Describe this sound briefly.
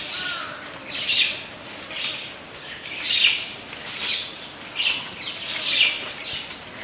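Tropical forest ambience.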